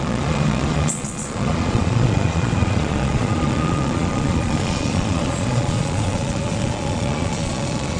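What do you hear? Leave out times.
Steady background noise with a continuous low rumble and a faint steady hum, typical of street ambience with traffic.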